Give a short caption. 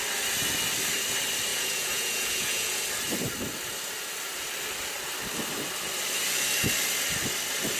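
BMW R18 Transcontinental's boxer-twin engine running under way, heard faintly with road and wind noise and a thin whine.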